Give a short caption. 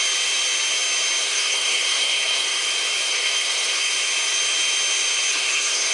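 Small electric pump motor running steadily, a rushing hiss with a high whine, as it sucks the air out of a 6-foot vinyl beach ball.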